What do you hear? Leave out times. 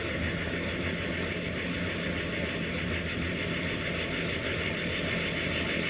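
Gas-powered ice auger idling low.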